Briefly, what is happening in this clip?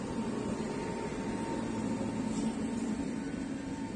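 Indian Railways WAP-7 electric locomotive and its passenger coaches passing close by.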